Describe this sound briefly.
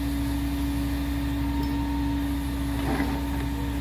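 Track machine engine running steadily with a constant hum.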